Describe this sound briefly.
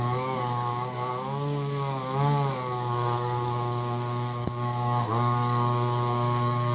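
Ogawa 26cc two-stroke brush cutter with a trimmer head and 2.2 mm round nylon line.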